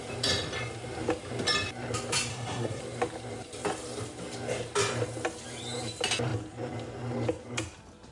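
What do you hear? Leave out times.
Electric stand mixer kneading bread dough in a stainless steel bowl: a steady motor hum with repeated knocks and clanks as the dough and hook beat against the metal bowl.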